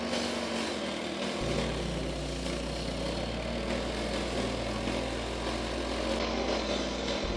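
Petrol walk-behind road saw running steadily as it cuts asphalt: a small engine's drone with the blade's noisy hiss over it.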